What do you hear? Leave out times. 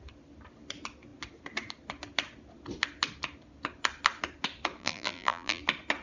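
Open hands slapping bare cheeks over and over.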